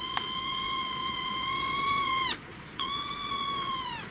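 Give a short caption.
A young kitten, about six weeks old, meowing repeatedly in high-pitched calls, about seven in all.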